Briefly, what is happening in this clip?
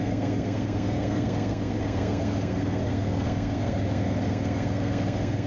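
Motorcycle engine running steadily at cruising speed, heard from the bike carrying the camera, a constant low drone.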